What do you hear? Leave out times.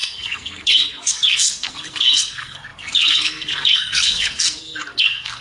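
A flock of budgerigars chattering.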